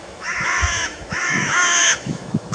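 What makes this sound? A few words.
bird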